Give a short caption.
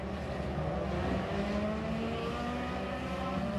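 Four-cylinder front-wheel-drive dirt-track race cars racing past, their engines rising and falling in pitch.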